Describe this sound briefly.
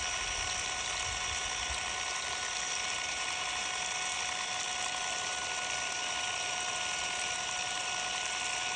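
Ryobi cordless impact driver running steadily with no load, a constant high motor whine, while drenched by a water spray that hisses over it.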